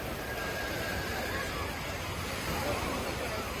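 Busy beach ambience: many people talking at once, none of it clear, over the steady wash of surf breaking close by.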